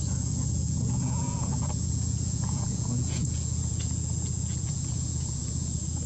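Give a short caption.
Outdoor ambience.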